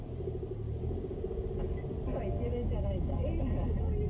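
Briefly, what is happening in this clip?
Suzuki Lapin kei car driving, heard from inside the cabin.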